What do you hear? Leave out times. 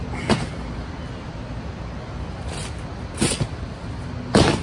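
Metal-framed solar panels knocking and clanking as they are unfolded and set onto a metal rack: four sharp knocks.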